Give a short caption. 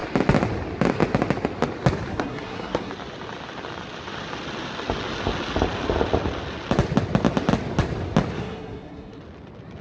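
Fireworks going off in a dense barrage of sharp bangs and pops over steady crackling, in waves of heavier firing.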